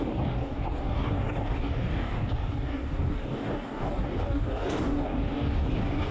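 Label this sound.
mountain bike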